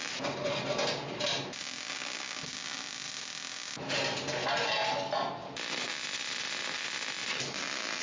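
Wire-feed welder arc running on a stainless steel beer keg, a steady loud hiss laid down in several welds, with short breaks about 1.5 seconds in and near 5.5 seconds in, and a weaker stretch just before the second break.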